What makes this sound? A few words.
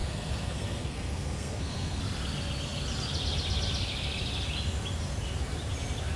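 turkey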